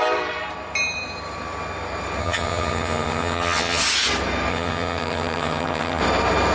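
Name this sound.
freight train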